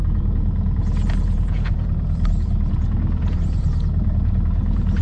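A boat's motor running steadily, a low, even hum with a fine rhythmic pulse, with a few faint clicks over it.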